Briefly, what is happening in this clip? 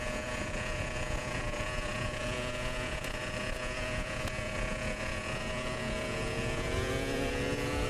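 Two-stroke Yamaha motorcycle engine running on the road, heard from the rider's own bike over some wind on the microphone.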